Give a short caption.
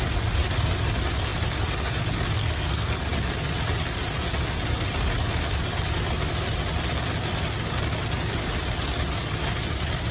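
Steady low rumble of a car's engine and tyres heard from inside the cabin while driving, with an even hiss over it.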